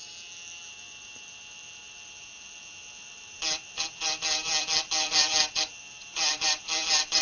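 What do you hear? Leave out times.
Battery-operated grinding pen on high speed with its large tip, grinding the solder mask off a PS4 circuit board to bare the copper underneath.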